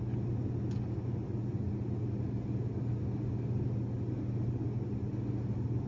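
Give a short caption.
A steady low mechanical hum.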